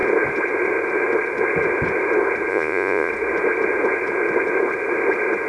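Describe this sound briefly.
Icom IC-7300 HF transceiver receiving single sideband while being tuned down the 10-metre band: a steady hiss of band noise with no signals, only the odd faint whistle sliding past, the sign of a band that seems dead.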